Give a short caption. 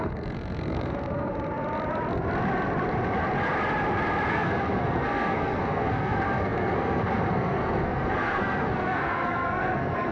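Electric motor and propeller of a Sky Surfer RC glider whining, the pitch rising and falling slowly several times, over steady wind rush on the onboard microphone.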